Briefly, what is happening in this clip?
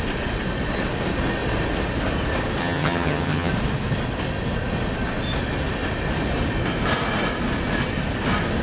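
Freight train of coal hopper cars rolling past: a steady rumble of steel wheels on rail with a clickety-clack over the joints, and a few sharp metallic clanks.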